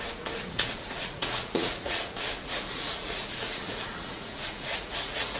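Omega 10065 shaving brush face-lathering soap on the cheeks and jaw: faint, brisk, rhythmic swishing of bristles through lather, about four or five strokes a second.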